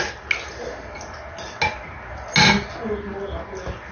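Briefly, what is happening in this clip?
Utensils clinking against a porcelain bowl while eating: a few scattered sharp clinks.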